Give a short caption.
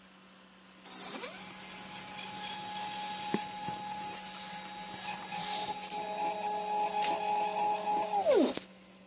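Small stepper motor driving a mini tapping head.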